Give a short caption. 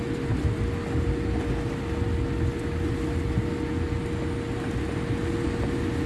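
Jet airliner cabin noise during taxi after landing: a steady low rumble with a steady mid-pitched hum over it.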